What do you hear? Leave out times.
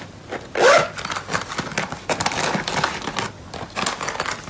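Desk-side handling noises while a pen is fetched for drawing outlines: a string of short rasping scrapes and rustles.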